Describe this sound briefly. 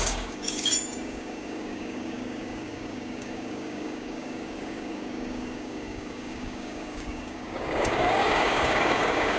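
Metal lathe running.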